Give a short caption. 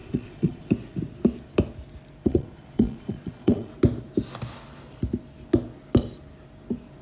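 A metal knife knocking and scraping against a plastic mixing bowl as garri is stirred into blended banana, which thickens into a stiff dough.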